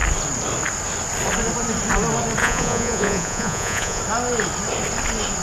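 A steady, unbroken high-pitched insect drone, with faint voices talking in the distance and scattered clicks of footsteps on a stony path.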